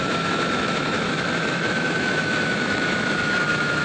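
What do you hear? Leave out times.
Motorcycle engine running at road speed under a steady rush of wind and tyre noise.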